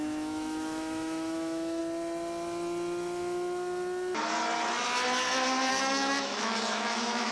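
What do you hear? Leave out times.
A classic GT race car's engine heard from inside the cockpit at racing speed.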